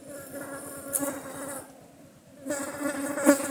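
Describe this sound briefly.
A flying insect buzzing close by at a steady pitch, in two stretches with a short break between them.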